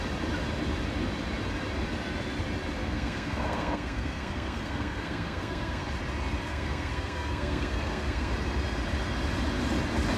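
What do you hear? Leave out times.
CSX freight train rolling across a stone viaduct overhead.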